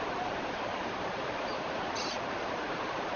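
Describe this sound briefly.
Steady rushing of a waterfall.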